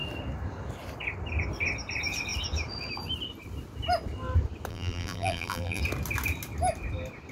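Several garden birds singing and chirping, with a short lower call repeating about every second and a half through the second half. Scattered clicks and rustles of leaves being picked close by.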